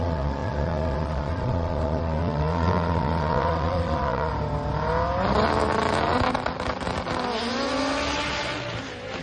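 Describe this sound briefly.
Sport-compact drag car's engine held at high revs on the starting line, its pitch wavering.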